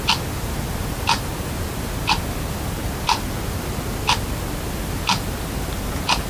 Sound effects > Human sounds and actions
Steady ticking of a small clock, mechanical and rhythmic.
clock, foley, mechanical, tick, ticking